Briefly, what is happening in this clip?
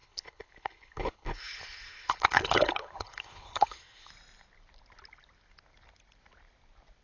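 Small sea waves sloshing and slapping against a camera floating at the waterline: irregular sharp splashes and slaps.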